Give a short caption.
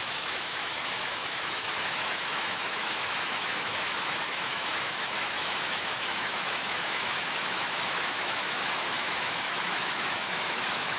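Heavy rain falling steadily on hard ground: a dense, even hiss of downpour with no let-up.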